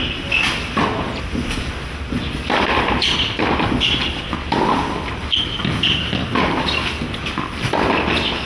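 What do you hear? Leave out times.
Tennis ball being struck by rackets and bouncing on a hard court during rallies.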